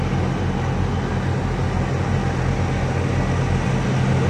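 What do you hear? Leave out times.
Diesel farm tractors running together in a steady low engine drone as they work through mud.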